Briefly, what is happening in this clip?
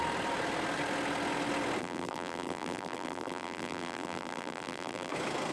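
Car engine running steadily as the car drives up and pulls to a stop.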